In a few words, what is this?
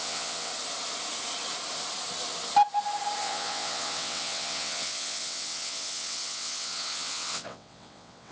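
steam locomotive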